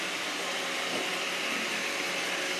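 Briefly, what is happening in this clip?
iRobot Roomba 650 robot vacuum running on a hard floor.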